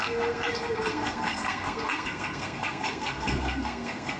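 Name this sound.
machine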